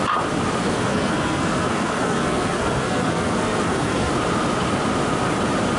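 Steady drone and rushing noise of a fishing trawler's engine and machinery, with two brief ticks, one just after the start and one near the end.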